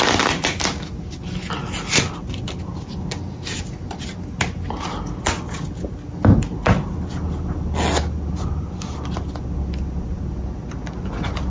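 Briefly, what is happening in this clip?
A deck of playing cards being riffle-shuffled by hand on a padded close-up mat.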